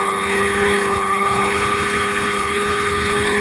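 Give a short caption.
1974 Rupp Nitro snowmobile's two-stroke engine at racing speed, heard up close from on board: a steady high-pitched run that dips and climbs again in pitch over and over as the throttle is eased and reopened through the turns. Three sharp knocks cut in along the way.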